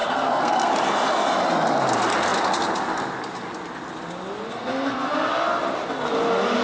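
Sports cars driving off one after another: first a car passes with a loud rush of engine and tyre noise, its note dropping in pitch as it goes by. Then, about four and a half seconds in, a Lamborghini's engine revs up, rising in pitch, and holds its note as it pulls past.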